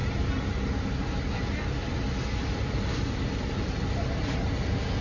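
Steady low background rumble with faint voices mixed in, and a couple of faint clicks.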